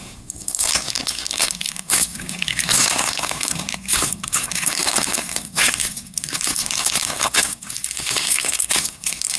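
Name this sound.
slime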